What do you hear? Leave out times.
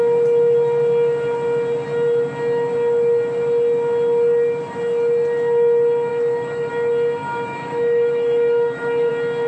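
Sentry 3V8-H outdoor warning sirens with all-8 port rotors sounding a steady alert signal: one unbroken, steady-pitched tone with overtones, swelling and dipping slightly in loudness. Several sirens across town sound together.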